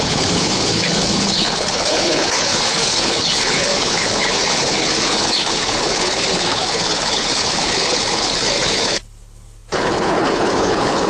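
Steady hiss-like background noise with a few faint ticks, broken by a sudden dropout of under a second about nine seconds in.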